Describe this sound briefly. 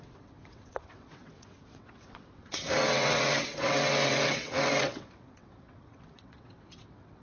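Pressure washer motor and pump running while spraying through a snow foam lance.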